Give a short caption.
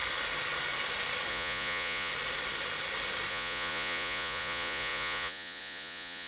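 Rusty metal drill parts held against a spinning bench grinder wheel to strip the rust: a steady, bright grinding noise.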